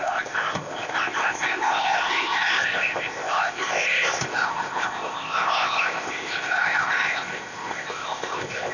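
Shouts and calls from several men at once, players and touchline spectators at a football match, going on throughout. A couple of sharp knocks, about half a second in and near the middle, fit the ball being kicked.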